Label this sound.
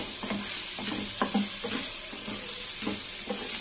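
frying vegetables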